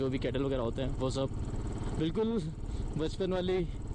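A man talking over the steady low running of a motorcycle engine while it is ridden along the road.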